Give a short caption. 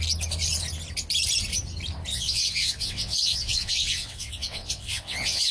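A group of lovebirds chattering: a dense, unbroken mass of high-pitched chirps and squawks from many birds calling over one another. A faint low hum runs underneath.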